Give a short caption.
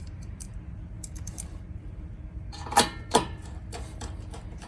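Clicks, knocks and small metallic clatter of a screwdriver and metal bracket parts on a metal display fixture as a screw is driven in and tightened.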